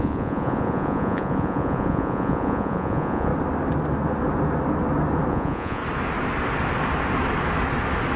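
Steady cabin noise of an Airbus A321 in flight: the drone of the jet engines and rushing air. About five and a half seconds in it turns brighter and hissier.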